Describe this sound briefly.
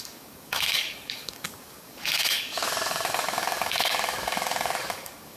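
Airsoft electric guns firing on full-auto: a long rattling burst.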